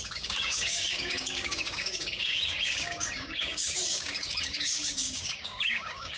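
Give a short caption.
A flock of budgerigars chattering continuously, many birds chirping and squawking over one another in a dense, unbroken twitter.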